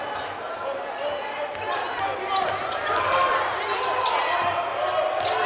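Basketball being dribbled on a hardwood court, faint, over a low murmur of voices in the arena.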